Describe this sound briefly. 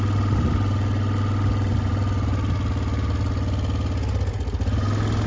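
Motorcycle engine running steadily, a loud even hum that stays close up throughout.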